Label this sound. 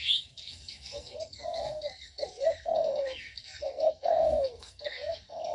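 dove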